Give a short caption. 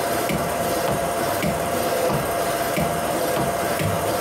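Cookie printer printing an image onto a cookie held in its tray.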